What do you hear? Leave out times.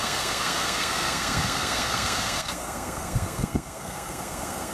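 Wind buffeting the microphone in uneven low gusts over the steady rush of a fountain's water jets spraying and splashing.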